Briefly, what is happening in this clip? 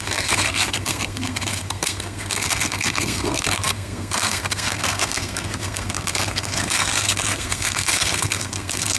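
Folded origami paper rustling and crinkling faintly on and off as fingers handle and press its folds, with a few sharper ticks.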